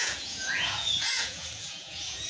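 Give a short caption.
Burrowing parrots (Patagonian conures) screaming.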